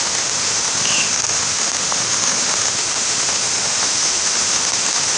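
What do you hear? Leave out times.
Steady rain falling on a road and the surrounding hillside.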